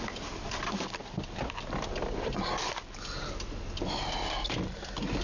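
Driver's power window motor of a 2003 Nissan Maxima running the glass up on its one-touch auto-up, mixed with clicks, knocks and rattles from handling inside the car.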